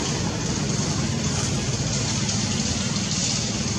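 Steady outdoor background noise: a low rumble with a high hiss over it, without any distinct event.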